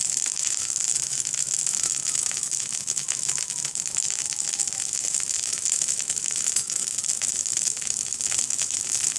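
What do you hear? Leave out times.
Small homemade cotton fire starters burning with open flames, giving a steady hiss and dense, fine crackling.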